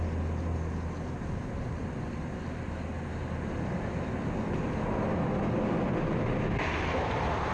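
Traffic noise from vehicles crossing the highway bridge overhead, heard from beneath the deck: a steady low hum and tyre rush that swells louder from about five to seven seconds in as a vehicle passes.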